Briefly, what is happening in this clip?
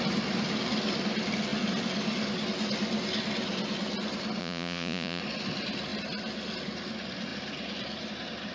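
EMD GP38-2 diesel-electric locomotive's engine running with a steady low hum, fading away as the freight train pulls off down the track.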